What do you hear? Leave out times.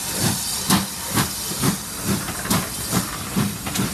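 GWR 2-6-2 Prairie tank steam locomotive 5526 moving off: a steady steam hiss.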